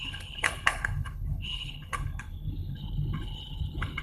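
Light clicks and knocks of a Dell laptop motherboard being handled and pressed on a tabletop, several sharp ones in the first second or so, with a faint steady high-pitched tone underneath.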